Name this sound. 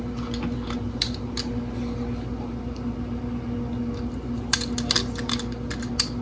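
toy cars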